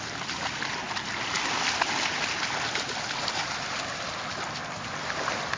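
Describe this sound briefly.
Small bay waves washing onto a shelly beach, with wind on the microphone and footsteps crunching on shells and gravel.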